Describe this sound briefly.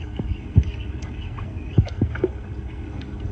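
Ducklings dabbling and paddling in shallow muddy water: small splashes and sharp bill clicks at irregular moments.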